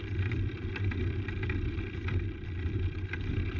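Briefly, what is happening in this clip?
Road bike rolling over stone paving slabs, heard through a handlebar-mounted camera: a loud, steady rumble of tyre and frame vibration.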